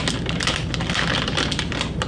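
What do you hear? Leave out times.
Plastic pouch of dry mustard crinkling, with light irregular clicks and taps of a measuring spoon as powder is scooped out.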